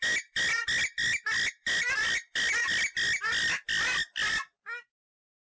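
Purple swamphen giving a rapid series of loud, harsh squawking calls, about three a second, breaking off about four and a half seconds in. This is a breeding-season lure call, used to draw swamphens in by provoking them.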